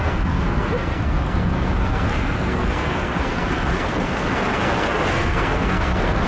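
Wind buffeting the microphone over choppy inlet water and surf, a steady rushing noise that swells somewhat louder about four and a half seconds in.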